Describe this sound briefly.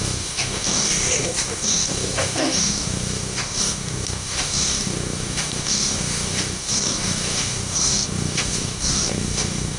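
Domestic cat purring faintly and steadily while kneading.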